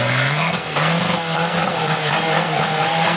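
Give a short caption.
Suzuki Samurai trial truck's engine revving under load on a steep dirt climb.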